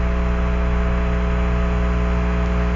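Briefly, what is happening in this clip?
Open radio channel between transmissions: a steady hum made of several fixed tones under an even hiss of static, with no change throughout.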